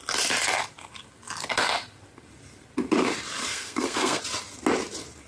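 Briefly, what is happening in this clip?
Close-miked biting and chewing of a crisp pizza crust.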